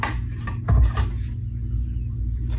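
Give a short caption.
Sponge scrubbing a stainless steel sink coated in scouring powder and foaming cleaner.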